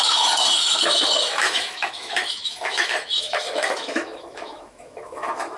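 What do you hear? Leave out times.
Plastic ball-track cat toy being lifted and tilted.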